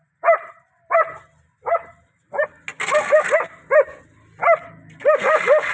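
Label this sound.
dog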